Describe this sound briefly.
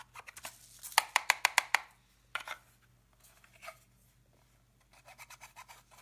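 A thin metal tool scraping and digging pressed eyeshadow out of a plastic palette's pans, in runs of rapid scratchy ticks as the powder crumbles and flakes fall into a glass bowl of slime.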